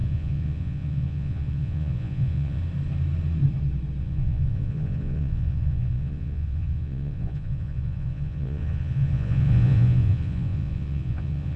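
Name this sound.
4x4 engine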